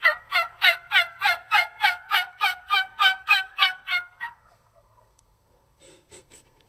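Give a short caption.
Hand-operated turkey call run in hen yelps.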